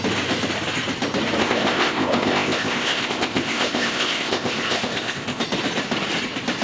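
Passenger coaches of an express train passing close by at speed: a loud, steady rush of running noise with wheel clatter on the rails.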